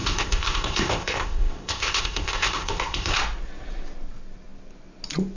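Typing on a computer keyboard: a quick run of keystrokes for about four seconds, then a pause and a single click near the end.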